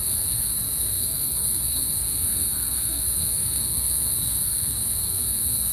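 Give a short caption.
A steady, high-pitched chorus of crickets chirping.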